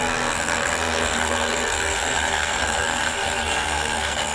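Dremel rotary tool running steadily, grinding away mold flash and a seam step on plastic model kit parts.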